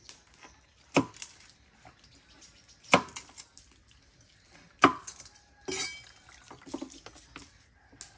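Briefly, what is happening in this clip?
Sharp knocks on a wooden chopping board at irregular intervals, singly or in quick runs of two or three.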